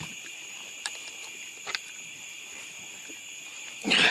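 Steady high chirring of night insects, with a couple of faint knocks. Near the end comes a brief loud rush of handling noise as the big catfish is hoisted up.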